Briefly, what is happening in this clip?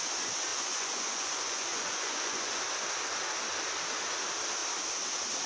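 Water cascading down the steps of a concrete weir into a rocky stream: a steady, unbroken rushing.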